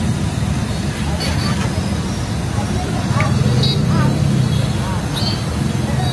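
Street ambience: a steady low traffic rumble with voices in the background.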